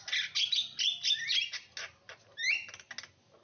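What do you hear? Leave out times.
Javan myna singing.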